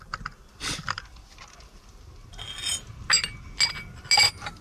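Glassware clinking: a short scrape, then three light clinks that each ring briefly, in the last two seconds.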